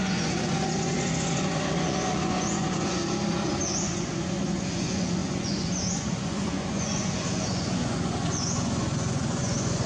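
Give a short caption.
A steady low motor hum under a noisy haze.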